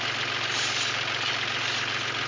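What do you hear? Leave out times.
Compact tractor engine running steadily.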